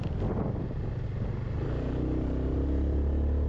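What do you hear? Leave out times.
Wind buffeting the microphone on a moving motor scooter, over the scooter's engine.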